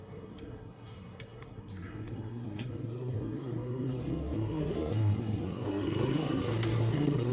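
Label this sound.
engine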